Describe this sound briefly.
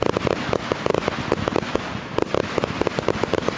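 Professional fireworks display: a dense, continuous crackling and popping of many shell bursts, with deeper booms now and then.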